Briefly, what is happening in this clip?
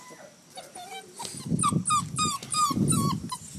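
Red Doberman pinscher puppy whining and yipping in many short high-pitched cries.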